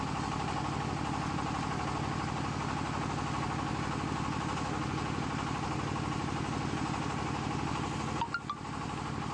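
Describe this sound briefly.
Small engine of a portable hydraulic soil-sampling drill rig running steadily under load while the drill rod bores into the ground.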